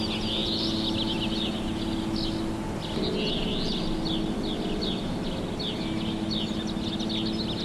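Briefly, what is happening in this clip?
Small birds chirping and twittering continuously in quick, high, overlapping calls, over a low steady hum.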